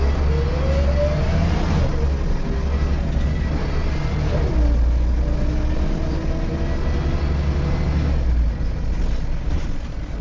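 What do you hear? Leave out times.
Volvo B7RLE bus's diesel engine and transmission heard from inside the cabin while driving: a steady heavy low drone with a whine that rises through the gears as the bus accelerates.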